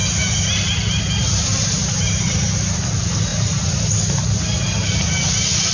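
Outdoor ambience: a steady high hiss and a low rumble, with two short runs of faint high chirps, one early on and one near the end.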